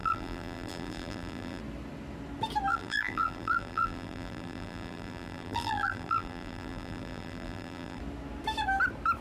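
Lutino cockatiel chirping in short bouts of quick, clipped notes, four bouts about three seconds apart.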